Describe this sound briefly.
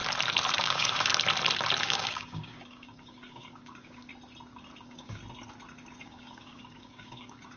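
Water poured by hand into a paper coffee filter on a thermos carafe.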